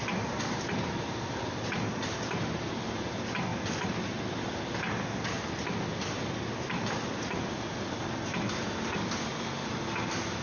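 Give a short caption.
VOKEDA VKD660A automatic UV coating machine running.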